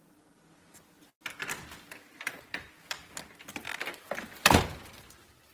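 A house door being unlatched and opened: a run of clicks, rattles and knocks, then one loud thunk just before the end.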